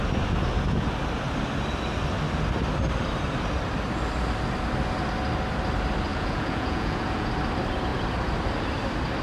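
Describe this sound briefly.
Steady hum of city traffic heard from high above the streets, the engines and tyres blended into one even wash of noise.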